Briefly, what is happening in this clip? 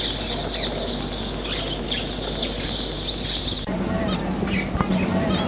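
Outdoor bird calls: a dense, high twittering chorus.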